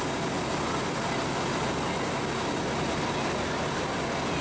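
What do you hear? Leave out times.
Diesel-electric locomotive engine idling at the platform, a loud, steady running hum with no change in speed.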